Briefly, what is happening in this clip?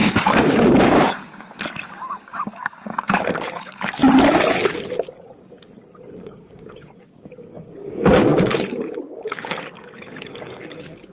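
Riders tumbling off a jet ski into the sea.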